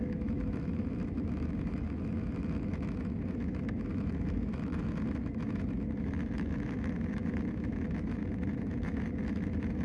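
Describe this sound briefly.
Steady low cabin noise of an Airbus A320-216 climbing out after takeoff: its CFM56 jet engines and the rushing airflow, heard from inside the passenger cabin.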